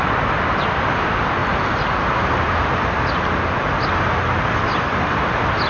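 Short, high bird chirps, about one a second, over a steady, even rush of distant outdoor background noise.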